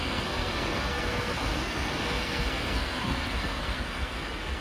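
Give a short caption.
Class 390 Pendolino electric train pulling out of the station.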